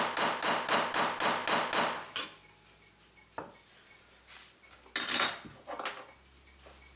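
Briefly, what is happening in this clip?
Rapid light hammer blows on a steel punch, peening a brass bush into a clock mainspring barrel to rivet it in and work-harden the brass.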